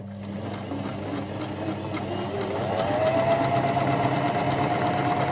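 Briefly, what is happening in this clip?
Janome FD206 sewing machine stitching the narrow reverse zigzag, the third step of a four-step buttonhole.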